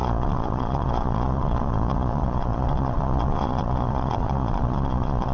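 Steady road and engine noise of a car driving at highway speed, heard from inside the cabin: an even low rumble of tyres and engine.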